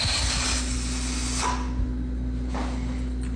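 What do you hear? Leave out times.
A man's heavy breathing: faint breaths.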